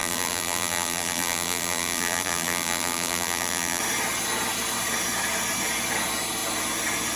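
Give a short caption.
Tree 425 Journeyman CNC knee mill's spindle running steadily, with the hum of its servo axes as it works through a programmed drilling cycle.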